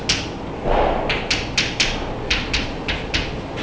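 Chalk on a chalkboard as the board is written on: a quick, irregular run of short, sharp taps and scrapes from the chalk strokes, with a duller, louder knock about a second in.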